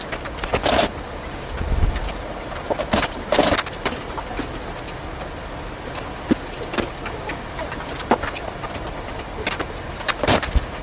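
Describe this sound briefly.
Pork belly and eggplant simmering in canned tomato sauce in a frying pan, with a pot of water boiling beside it, make a steady bubbling hiss.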